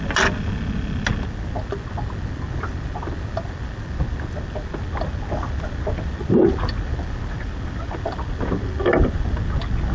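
Small boat rocking on a choppy lake, with a steady low rumble of wind and water and faint ticks. Three knocks on the boat rise above it: a sharp one just after the start, a duller one past the middle, and the loudest near the end.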